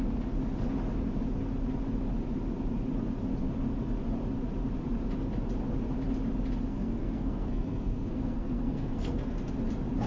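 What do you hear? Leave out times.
Running noise inside a Class 175 diesel multiple unit at speed: a steady drone from its underfloor diesel engine mixed with wheel-on-rail rumble.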